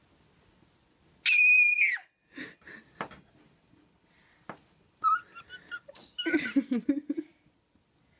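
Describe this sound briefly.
A girl's wordless emotional cries.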